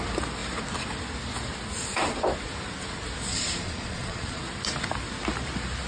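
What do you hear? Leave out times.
Hands handling a carded soft-plastic crab lure and its packaging: a few sharp plastic clicks and snaps.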